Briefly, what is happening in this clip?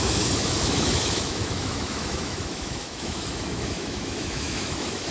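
Rough sea waves breaking and washing over rocks along a rocky shore.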